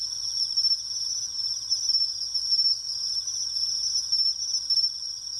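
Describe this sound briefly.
Crickets chirping in a continuous, steady high-pitched trill: an autumn insect chorus.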